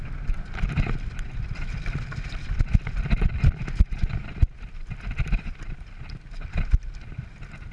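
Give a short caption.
Mountain bike riding fast down a wet, stony singletrack: tyres rolling over gravel and rocks while the bike rattles and clatters over bumps, with a steady low rumble of wind on the microphone.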